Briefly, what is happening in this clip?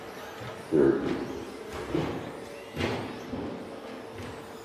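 Electric 1/10-scale 2WD short course RC trucks with 13.5-turn brushless motors running laps on an indoor dirt track, a faint motor whine rising and falling as they accelerate and brake, with a few short spoken position calls over it.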